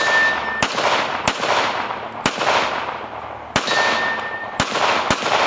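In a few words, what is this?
pistol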